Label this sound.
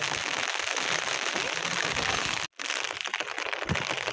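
rain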